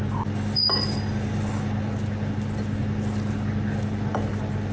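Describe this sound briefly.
Wooden spoon stirring rice in a glass mixing bowl, knocking against the glass in four short clinks.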